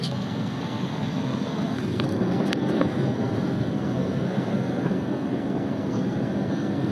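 A vehicle driving steadily, with a constant low rumble from the engine and road.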